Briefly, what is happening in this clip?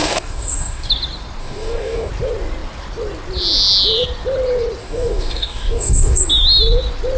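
Garden birds chirping.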